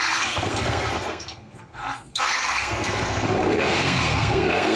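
Yamaha R15 V2's single-cylinder engine being started with a pink K&N-type cone air filter in an open airbox: a first try that dies away after about a second and a half, then it fires about two and a half seconds in and keeps running, louder from about three and a half seconds on.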